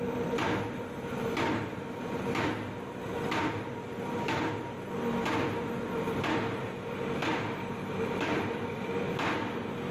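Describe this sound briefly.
Cardboard sheet-cutting machine running.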